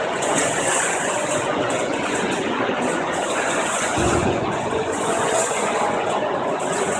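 Steady, even noise of an indoor swimming pool hall, with a brief low thump about halfway through.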